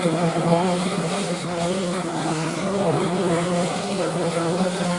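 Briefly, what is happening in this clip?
A pack of 125 cc two-stroke underbone racing motorcycles running hard together, several high-revving engines overlapping, their pitches rising and falling as the riders work the throttle through the corners, over a steady low drone.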